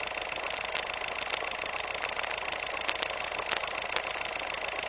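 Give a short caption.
Steady mechanical whirring with a cluster of fixed tones, and irregular clicks and crackle throughout: the sound of a film projector running.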